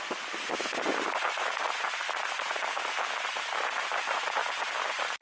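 Senville mini-split outdoor condenser unit running, its fan giving a steady airy hiss, overlaid by many irregular sharp clicks and crackles. The sound cuts off abruptly near the end, leaving faint room tone.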